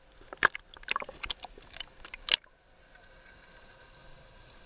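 Sea water splashing and slapping against a waterproof action camera at the surface, a handful of sharp splashes. About two and a half seconds in, the sound changes suddenly to a steady, muffled underwater hiss as the camera goes under.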